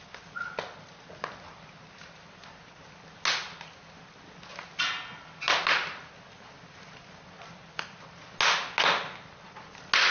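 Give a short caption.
Wood fire burning in an open fireplace, crackling with sharp pops from the logs: a few small ones early.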